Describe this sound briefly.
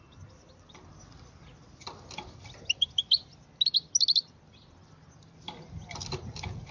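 European goldfinch singing.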